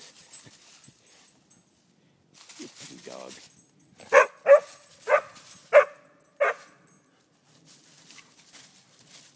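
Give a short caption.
Dogs barking in short bursts.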